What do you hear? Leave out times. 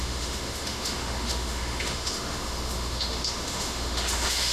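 Bacon sizzling in a frying pan, a steady hiss with scattered crackles and pops of spitting fat, over a low hum.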